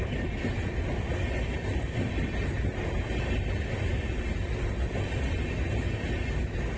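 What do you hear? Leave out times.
Indian Railways LHB AC chair-car coaches of an express train passing close by at speed: a steady, loud rumble of wheels running over the rails.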